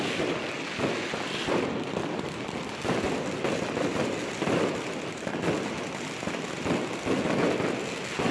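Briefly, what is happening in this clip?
Fireworks display: a continuous run of shells and firecrackers bursting overhead, rapid loud bangs over steady crackling.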